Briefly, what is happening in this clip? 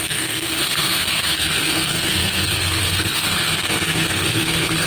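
Fish-head pieces frying in hot oil in a metal kadai, sizzling, with a steel spatula clicking and scraping on the pan as they are stirred. Later, grated ash gourd sizzles in the pan, louder, and the sound breaks off briefly a few times.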